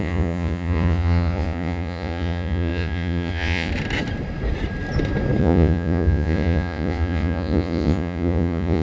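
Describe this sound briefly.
ICF passenger coaches of an express train rolling past, wheels clattering over the rail joints in an irregular clickety-clack over a steady rumble.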